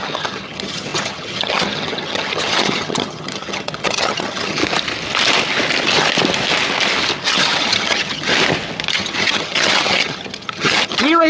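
Leafy broccoli plants rustling and crackling, with irregular sharp snaps and crunches as broccoli is cut and handled by hand, and footsteps in the crop row.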